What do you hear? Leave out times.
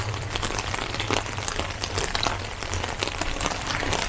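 Steady rain.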